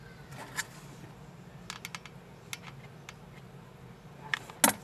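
Scattered light clicks and taps from handling a hot glue gun and a felt piece at a table, the sharpest and loudest knock near the end, over a steady low hum.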